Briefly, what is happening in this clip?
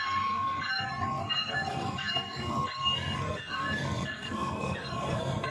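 Pakistan Railways GEU-40 diesel locomotive heading a freight train.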